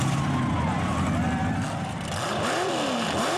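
Big mud-truck engines on tractor tires: one runs heavily, and after a cut about two seconds in another is revved up and down in quick repeated throttle blips, about one every three-quarters of a second.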